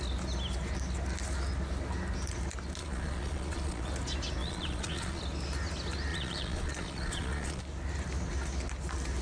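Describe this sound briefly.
Crows cawing.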